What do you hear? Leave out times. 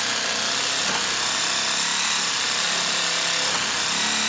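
DeWalt Atomic 20V compact reciprocating saw (DCS369) on a 1.5 Ah battery, cutting through a 2x4 with a 6-inch Avanti Pro blade. It runs steadily under load and cuts slowly, with the blade going a little wobbly.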